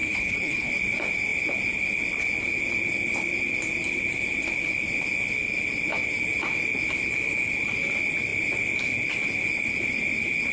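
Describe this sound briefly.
A steady high-pitched insect trill, unbroken and even in pitch, with a few faint clicks and soft mouth sounds of eating.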